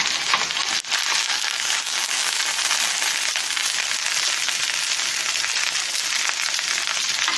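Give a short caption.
Shredded raw potatoes sizzling steadily as they fry in a nonstick pan.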